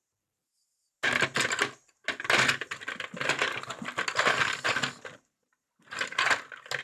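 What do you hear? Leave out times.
Repeated bursts of close-up clattering and rubbing from paintbrushes and painting materials being handled on a tabletop near the microphone, with short gaps between them.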